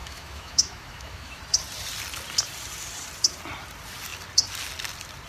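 A faint, short, high-pitched chirp repeating about once a second, with soft rustling and handling in the grass in between.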